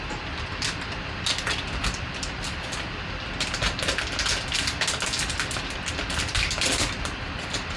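Gold foil trading-card pack wrapper crinkling and tearing as it is pulled open by hand. It makes a run of sharp crackles, densest in the second half and loudest about six and a half seconds in.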